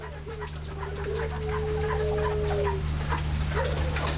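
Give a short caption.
Chickens clucking.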